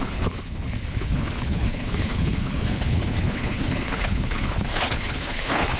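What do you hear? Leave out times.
Santa Cruz Blur mountain bike descending dirt singletrack at speed: tyres crunching over dirt and small stones, with scattered clicks and rattles from the bike, under a heavy rumble of wind on the action-camera microphone.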